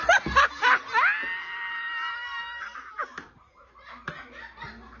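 Children laughing and shrieking, with one high-pitched scream held steady for nearly two seconds starting about a second in; after that it falls away to scattered quieter sounds and a single knock.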